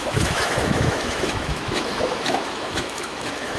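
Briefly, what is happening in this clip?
Knife working Arctic char fillets on a plastic cutting board: scattered clicks, taps and scraping of the blade on the board.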